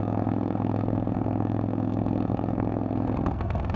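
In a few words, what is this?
motorcycle engine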